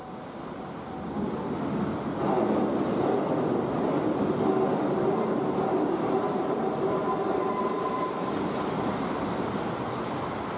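Wuppertal Schwebebahn suspended monorail car running along its overhead steel track. The rumble swells about a second in, then slowly eases off, with a run of regular clacks and a faint whine.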